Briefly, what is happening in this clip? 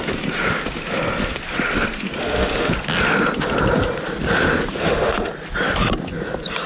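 Mountain bike ridden through snow: a steady rushing noise with irregular clicks and knocks from the bike rattling over the ground.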